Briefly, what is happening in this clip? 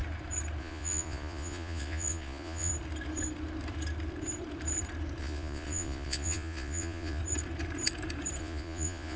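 Steady wind rumble and rolling road noise while riding a bicycle.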